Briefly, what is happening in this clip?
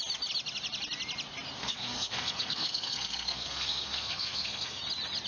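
A large flock of great-tailed grackles calling all at once, a dense chorus of squeaky whistles and chatter.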